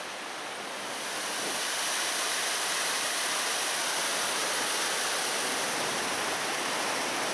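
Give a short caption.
River Ure rushing over the limestone rapids and falls at Aysgarth.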